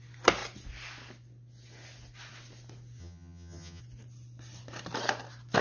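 Small paperboard and cardboard boxes being handled: a sharp knock a little under half a second in, then light rustling and scraping, louder near the end.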